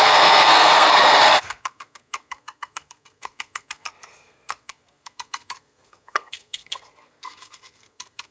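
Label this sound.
brush and rag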